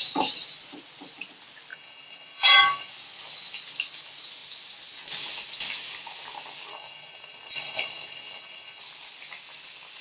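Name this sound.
frying oil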